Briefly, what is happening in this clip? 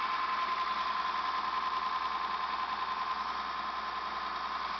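A school bus's diesel engine idling steadily, with a steady high whine over its hum.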